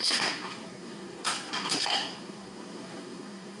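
Plastic gum-paste modelling tools being handled and set down on a stone countertop: several light knocks and clicks in the first two seconds.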